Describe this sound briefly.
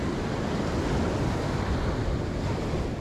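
Ocean surf breaking and washing up the sand, with wind rumbling on the microphone.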